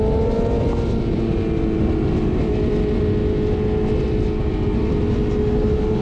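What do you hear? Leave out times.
BMW S1000RR's inline-four engine pulling at highway speed, its note slowly rising as the bike speeds up, under heavy wind rushing over the helmet microphone.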